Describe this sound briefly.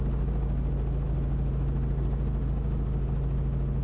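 Helicopter in flight, heard from inside the cabin: a steady, unbroken drone of rotor and engine with a strong low hum and a deep rumble beneath it.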